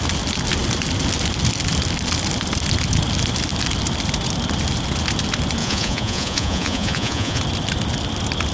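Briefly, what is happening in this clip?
Grass fire burning through dry prairie grass in a prescribed burn: a steady rushing noise with many sharp crackles and pops.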